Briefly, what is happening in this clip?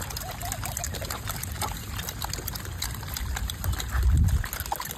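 Gray langurs feeding close by: small clicks and rustles of food being handled and chewed, over a steady low rumble.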